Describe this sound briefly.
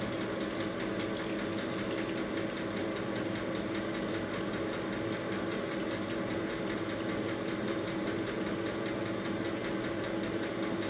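Honing machine running steadily while a piston's wrist pin bore is honed out on its spinning mandrel.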